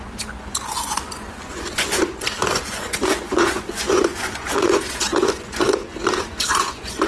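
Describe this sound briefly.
Hard, clear ice chunks being bitten and crunched between the teeth: a steady, rapid run of sharp crunches that keeps going without a break.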